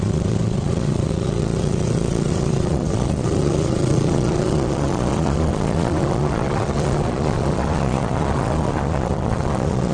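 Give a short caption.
Motorcycle engine running at a steady cruising speed, with wind and road noise on the microphone.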